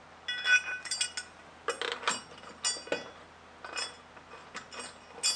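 Stainless steel bolt and washers clinking against a metal shallow-water anchor bracket as they are fitted. It starts with ringing clinks about half a second in, then a string of sharp taps and knocks as the bracket is handled.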